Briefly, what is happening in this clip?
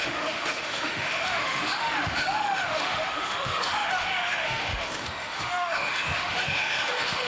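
Live basketball game sound in a large arena: a steady buzz of crowd voices, a ball bouncing on the hardwood court, and many short sneaker squeaks.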